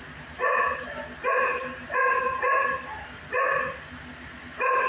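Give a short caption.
A dog barking: about eight short barks, in irregular singles and pairs.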